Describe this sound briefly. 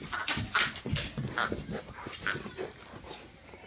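Newfoundland puppy playing with a plush duck toy.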